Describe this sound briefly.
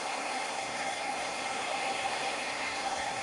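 Handheld hair dryer running steadily, a continuous rush of air with a faint hum, as it blows wet fluid acrylic paint across a canvas.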